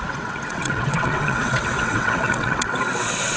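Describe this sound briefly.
A scuba diver breathing through a regulator, heard underwater through a camera housing.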